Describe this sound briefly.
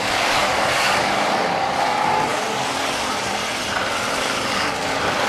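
Several demolition derby cars' engines running and revving together in a steady, loud din.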